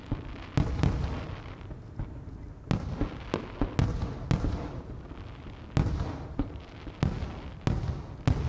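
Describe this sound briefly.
Aerial firework shells bursting one after another.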